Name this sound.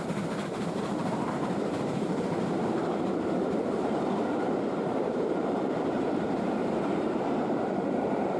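steam train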